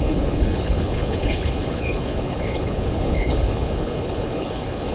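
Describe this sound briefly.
Bush ambience: scattered short, high bird chirps over a low rumble.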